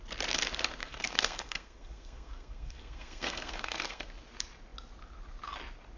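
A crinkly plastic snack-chip bag (Cheetos) rustling as a hand rummages in it, in two main bursts with a shorter one near the end and a few light clicks in between.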